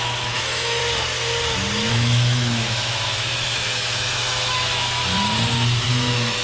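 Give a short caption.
Angle grinder with a trimming disc running steadily against a cow's hoof claw.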